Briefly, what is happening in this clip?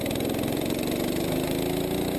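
Rental go-kart's small single-cylinder engine heard from onboard at racing speed, its pitch climbing steadily on each straight and dropping sharply as the driver lifts for the corners, repeating many times through the lap.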